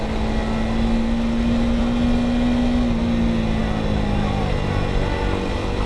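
KTM Duke 250's single-cylinder engine running while riding, under heavy road and wind noise. Its note holds steady, then eases lower about halfway through.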